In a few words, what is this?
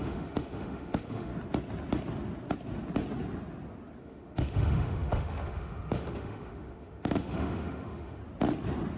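fireworks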